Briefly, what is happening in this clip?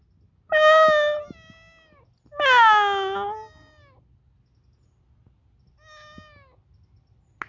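A stray kitten meowing.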